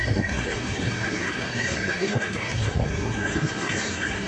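CN freight train rolling past, its cars rumbling over the rails with a faint steady squeal from the wheels; a brief, louder high-pitched burst near the end.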